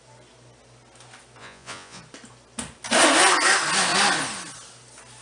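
A stick blender runs in one burst of about two seconds, starting about two and a half seconds in, its motor pitch wavering up and down as it mixes soap batter. Before it come a few short clicks and scrapes of a silicone spatula against a plastic jug.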